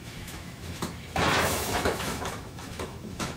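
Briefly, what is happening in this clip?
Kitchen utensils and pans clinking and knocking irregularly.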